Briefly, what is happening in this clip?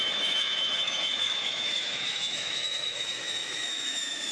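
B-52H Stratofortress with its eight TF33 turbofan engines passing low overhead: jet engine noise with a high whine.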